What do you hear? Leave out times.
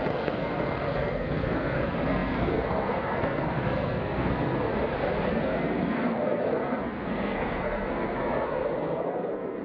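Saab Gripen single-engine fighter jet taking off in afterburner: a loud jet roar with the crackling rasp of afterburner nozzle jack.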